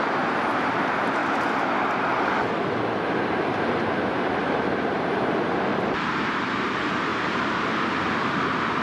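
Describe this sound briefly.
Busy city street with road traffic and Tatra T3 trams running on the street track, a steady mix of traffic and rail noise.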